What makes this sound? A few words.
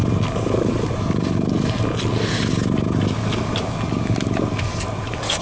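cat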